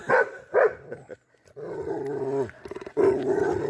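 Dogs play-fighting: two short barks under a second in, then long, low, rumbling play growls from about two seconds in to the end.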